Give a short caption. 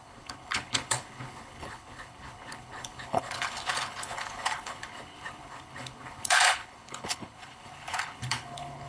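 Small 8 mm machine screws being picked from a plastic parts tray and driven by hand with a screwdriver: scattered light metallic clicks and taps.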